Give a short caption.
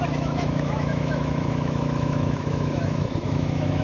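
Fishing boat's engine running steadily under crew shouting and calling to one another while fish are brailed aboard.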